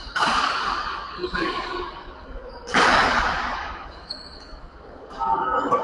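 Badminton rackets striking a shuttlecock during a rally: two sharp hits about two and a half seconds apart, each ringing on in the echo of a large hall.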